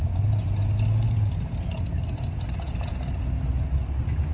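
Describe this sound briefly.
A procession of vehicles rolling slowly past one after another, among them a lifted Jeep, a pickup, a Ford Mustang and two motorcycles, their engines running at low revs.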